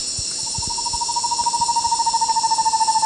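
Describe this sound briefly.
Roraima screech owl (Megascops roraimae) singing.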